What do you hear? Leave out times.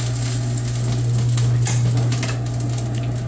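Largemouth bass fillets sizzling in oil in a cast iron pan.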